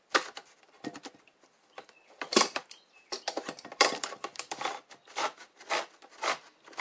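Handheld manual can opener being cranked around the rim of a soup can, clicking as it turns. A few separate clicks at first, then a steady run of about two clicks a second.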